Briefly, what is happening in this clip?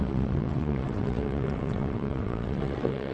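Water slapping and splashing against a kayak's bow under a bow-mounted camera, with wind buffeting the microphone. A steady low hum runs underneath.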